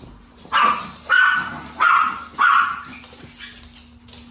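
A small fluffy dog barking four times in quick succession, about two barks a second.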